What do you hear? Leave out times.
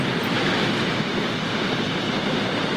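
Freight train of tank wagons rolling through the station without stopping.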